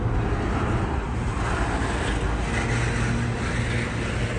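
Double-stack intermodal container train rolling past at close range: a steady, loud low rumble of steel wheels on the rails, with no horn or distinct clanks.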